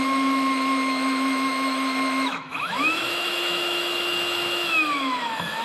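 Metabo HPT cordless rebar bender/cutter's electric motor whining as it drives its bending head round to make a 180-degree bend in a steel rebar. It runs steadily for nearly three seconds, breaks off briefly, then runs again at a higher pitch and winds down with a falling pitch near the end.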